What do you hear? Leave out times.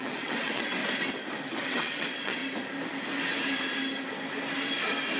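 Open-top freight cars of a CSX coal train rolling past close by: steady steel-wheel rumble on the rail with a rhythmic clickety-clack as the trucks pass, under a steady hum and a higher ringing that keeps swelling and fading.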